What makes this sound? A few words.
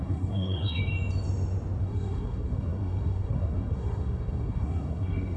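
wood thrush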